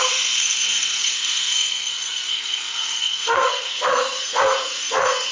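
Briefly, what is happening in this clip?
Homemade wall-climbing RC suction car's electric fan running with a steady high-pitched whine and hiss, the suction that holds the car to the wall.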